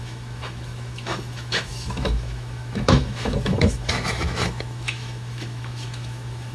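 Handling noise from the camera being picked up and re-aimed: scattered knocks, taps and rubs, the loudest thump about three seconds in with several more over the next second and a half, over a steady low hum.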